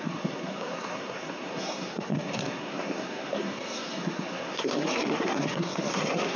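River current rushing and lapping around a wading angler's legs, with irregular splashes and knocks close by, busiest a couple of seconds before the end.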